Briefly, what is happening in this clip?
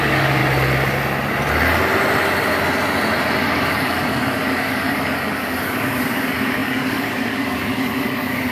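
Yanmar rice combine harvester's diesel engine running steadily.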